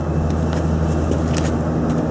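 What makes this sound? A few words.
revolver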